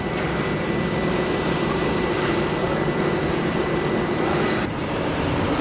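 Construction machinery running with a loud, steady drone and a thin high whine throughout; the mix shifts slightly about five seconds in.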